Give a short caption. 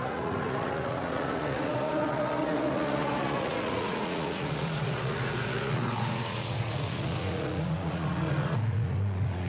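Several historic racing cars' engines passing one after another on the circuit, overlapping. Their pitch rises and falls as they accelerate, change gear and go by.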